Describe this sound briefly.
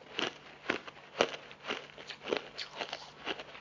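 Crisp crunching of frozen pink ice balls being bitten and chewed close to the microphone: a rapid, irregular run of sharp crunches.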